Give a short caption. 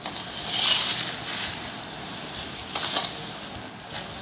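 Steel spoon stirring and scraping oil-moistened ground pickle spices and salt in a large stainless-steel bowl. Scattered sharp clinks of spoon on bowl come through it.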